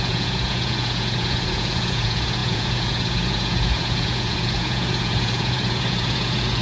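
Steady low hum with a constant hiss, unchanging throughout; no distinct chewing or crunching stands out.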